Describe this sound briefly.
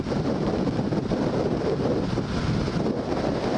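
Loud, steady wind rush over a GoPro's microphone on a Honda Shadow 750 cruising at highway speed, with the motorcycle's V-twin engine running underneath.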